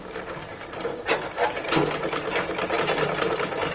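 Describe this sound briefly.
Domestic sewing machine stitching a hand-gathered ruffle strip, running with a fast, even clicking of the needle.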